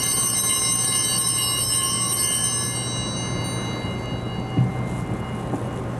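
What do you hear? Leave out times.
An altar bell rung at the elevation of the host during the consecration.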